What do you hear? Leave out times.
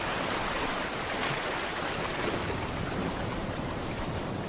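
Ocean waves breaking in a continuous wash of surf that swells and ebbs.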